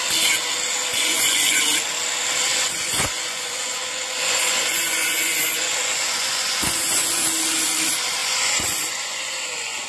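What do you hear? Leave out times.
Angle grinder running with a steady whine, cutting into a golf cart's body panel in repeated rasping passes.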